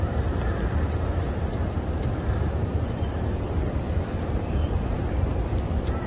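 Insects in a faint, steady high-pitched drone that holds one pitch without a break, over a low steady rumble.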